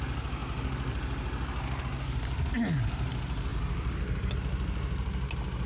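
A man's long sigh, falling in pitch, about two and a half seconds in, over a steady low hum. Two sharp clicks follow near the end.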